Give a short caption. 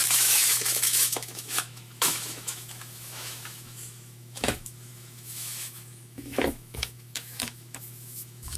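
Trading-card boxes and their packaging being handled on a tabletop.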